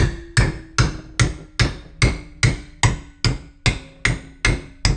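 Hand hammer striking a small metal patch piece clamped in a bench vise, bending it over the back of a screwdriver shank to give it a radius. The blows come at a steady pace of about two and a half a second, each ringing briefly.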